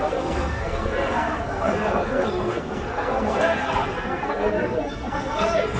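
Several people talking at once: a steady babble of overlapping voices.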